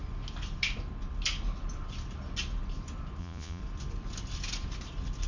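Soft, irregular footsteps of a person creeping along a hallway, faint light ticks about once or twice a second.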